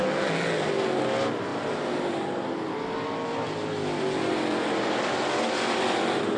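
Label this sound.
race car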